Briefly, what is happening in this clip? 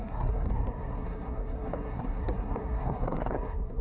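Car interior road and engine noise recorded by a dashboard camera while driving: a steady low rumble, with scattered sharp clicks and knocks.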